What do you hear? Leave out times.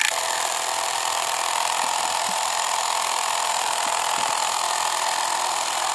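Small motor of a miniature diesel water-pump model running steadily with a whirring hum.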